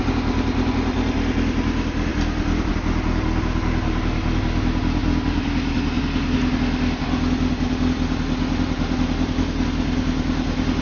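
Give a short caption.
Kawasaki ZX750 R (ZX-7R) inline-four engine idling steadily, stationary in neutral.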